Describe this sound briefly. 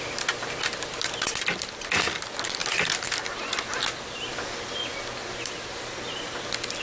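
Rubber bands being stretched and let go onto a watermelon that already carries a thick belt of them.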